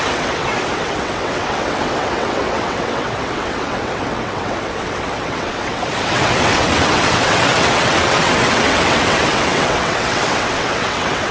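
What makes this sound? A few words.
ambient noise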